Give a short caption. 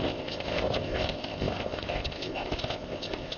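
Footsteps crunching through dry fallen leaves, an irregular run of steps with light rattling of the player's gear.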